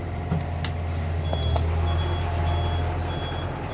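A vehicle's reversing alarm beeping at one high pitch, evenly, a little under twice a second, starting about one and a half seconds in, over a steady low engine hum. A single sharp metal clink a little under a second in.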